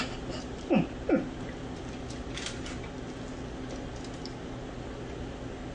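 Nylon spatula and plastic meal-prep containers clattering and scraping as meatloaf portions are lifted and set in: a few short taps and two sharper squeaky knocks about half a second in, then only faint clicks.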